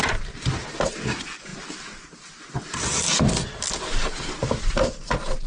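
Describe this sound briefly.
Chef's knife slicing through raw potatoes and knocking on a plastic cutting board.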